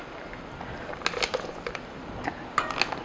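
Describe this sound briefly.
Disposable plastic pastry bag crinkling as choux pastry is scooped into it with a spatula from a stainless steel bowl: faint scattered rustles and light clicks.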